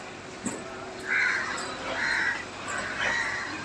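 A bird calling three times in harsh, rasping calls about a second apart, the first the loudest.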